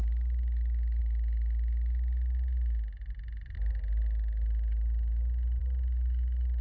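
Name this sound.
car engine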